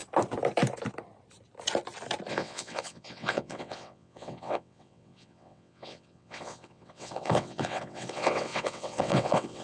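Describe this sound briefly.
Cardboard box and plastic wrap being handled and opened: scattered rustling, scraping and crinkling in short bursts with quiet pauses between, and a few sharp clicks.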